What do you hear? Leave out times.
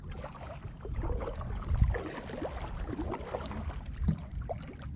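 Kayak paddle strokes: the blade dipping into and pulling through the water, with splashing and dripping.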